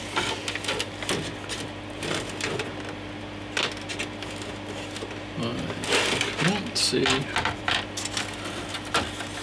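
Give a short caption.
Plastic and metal clicks, taps and knocks of an Amiga 500 Plus motherboard being handled and worked loose from its plastic case.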